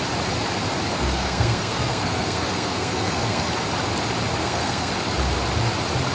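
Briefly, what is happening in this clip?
Steady rush of river water spilling over a low weir, with irregular low rumbles underneath.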